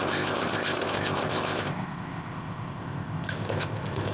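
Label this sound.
sewing machine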